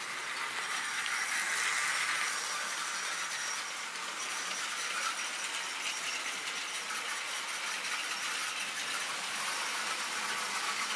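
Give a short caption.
Model railway train running on the layout's track, with wheels rattling on the rails and a high squeal that comes and goes.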